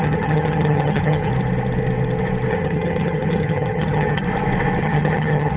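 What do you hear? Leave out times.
Powered parachute's engine and propeller running steadily at low power while the cart rolls across grass, its pitch shifting a little now and then.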